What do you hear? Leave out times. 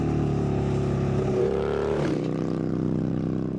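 Several motorcycles, one after another, accelerating and passing through tight curves.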